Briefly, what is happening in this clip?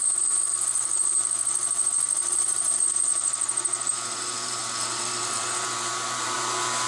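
Benchtop milling machine running.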